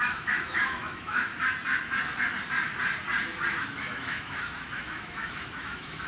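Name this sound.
duck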